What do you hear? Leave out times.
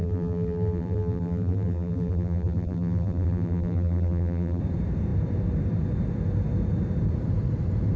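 Airliner jet engines running, heard from inside the passenger cabin.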